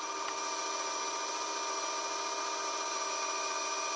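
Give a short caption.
Capo Cub 1/18 scale RC crawler's electric motor and all-metal two-speed transmission spinning the drivetrain under throttle with the wheels off the ground.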